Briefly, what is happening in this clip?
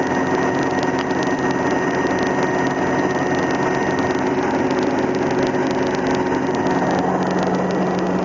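CH-7 Kompress light helicopter's engine and rotor running steadily on the ground.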